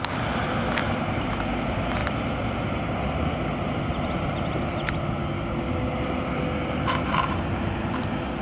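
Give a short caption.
John Deere combine harvester's diesel engine running steadily as the machine drives and turns, with a thin steady whine above the rumble.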